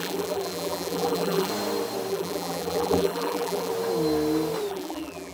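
Eureka Maxima upright vacuum cleaner running with a steady whine, its brush roll broken. About four and a half seconds in it is switched off and the motor winds down in a falling whine.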